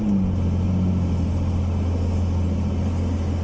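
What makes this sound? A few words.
car engine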